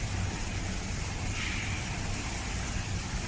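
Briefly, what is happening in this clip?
Steady background hiss with a low hum underneath.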